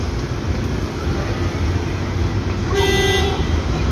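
A single short vehicle horn toot about three seconds in, over a steady low rumble of passing road traffic.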